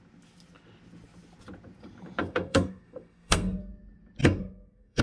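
Hammer striking a hand impact driver set on a rusted door-hinge screw: a few light taps, then three heavy blows, each with a short metallic ring. The tool is being driven to break the corroded screw loose.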